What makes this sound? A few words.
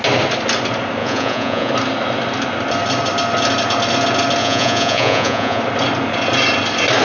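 bending machine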